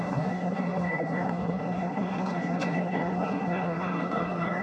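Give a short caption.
Road and engine noise heard from inside a moving car, a steady drone with a low hum, picked up by a phone.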